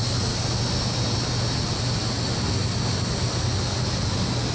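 Cicadas buzzing in a steady, unbroken chorus, with a constant low hum underneath.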